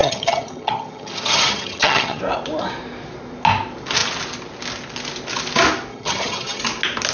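Frozen strawberries dropped by the handful into a blender container, making a scattered series of sharp knocks and clicks. Kitchen containers are handled in between, with brief rustles.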